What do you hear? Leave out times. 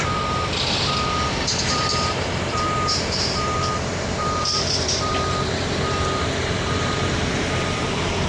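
Backup alarm of a reversing construction vehicle, a single-tone beep repeating at an even pace, over the steady drone of heavy diesel machinery.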